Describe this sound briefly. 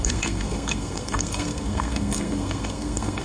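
A person chewing a mouthful of food with the mouth closed: a run of small, irregular wet smacks and clicks.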